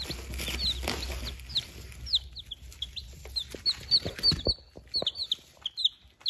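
Baby chicks peeping continually: many short, high, falling peeps from a group of chicks. A few knocks sound among them, the loudest about two-thirds of the way in.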